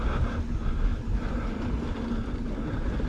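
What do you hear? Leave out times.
Wind rushing over the microphone, with the rumble of a mountain bike's tyres on a dirt trail and the rattles and sharp knocks of the bike over rough ground at speed.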